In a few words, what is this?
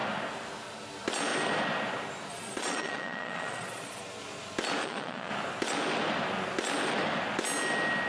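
pistol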